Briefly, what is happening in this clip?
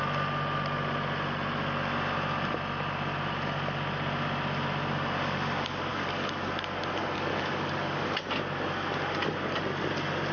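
Compact tractor's engine running steadily under load as it tugs on a chained maple trunk that is wedged tight, with branches and brush cracking and snapping throughout.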